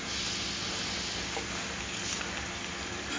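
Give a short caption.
Handling noise from gloved hands turning a dismantled orrery's metal gear assembly.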